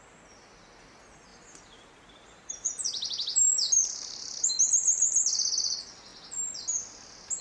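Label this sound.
bird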